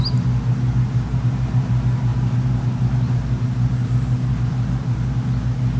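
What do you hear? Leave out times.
John Deere 1188 combine harvester running while cutting wheat: a steady low engine drone with a fast low pulse beneath it, holding even throughout.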